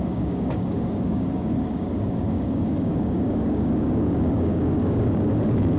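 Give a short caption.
Cabin sound of a Bombardier Q400's turboprop engines and propellers running: a loud, steady drone heard from inside the aircraft.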